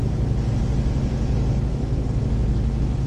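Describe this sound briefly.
Single-engine light aircraft's propeller engine running steadily, heard from inside the cockpit with rushing air noise.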